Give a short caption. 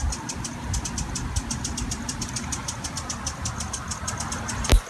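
High-voltage sparks from an ignition coil snapping across an open air gap to a bolt on a test board.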